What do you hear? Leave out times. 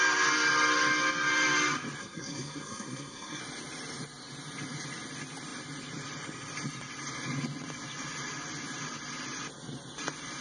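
Autorack freight cars rolling past, a steady rumble of steel wheels on rail with a few short clanks.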